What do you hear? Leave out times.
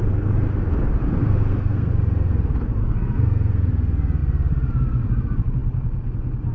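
Kawasaki Versys 650's parallel-twin engine running steadily as the motorcycle rides through city traffic, with wind rush on the microphone.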